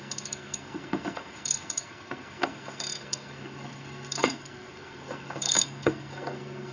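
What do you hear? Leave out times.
Irregular metallic clinks and clicks of a socket wrench and spark plug socket working a spark plug loose from a Chinese scooter's engine, with a steady low hum underneath.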